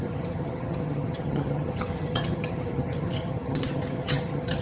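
Cooked lobster shell being cracked and picked apart by hand: scattered sharp clicks and crackles, the loudest a little after four seconds in, over a faint steady hum.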